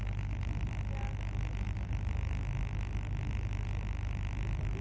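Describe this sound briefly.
Steady low rumble and hiss of a TCDD regional passenger train running, heard from aboard, with no clear changes or knocks.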